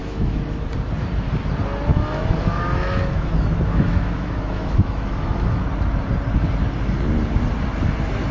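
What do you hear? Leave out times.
Distant Lamborghini Gallardo V10 engine on track, its note climbing in pitch as it accelerates, heard through heavy wind rumble on the microphone.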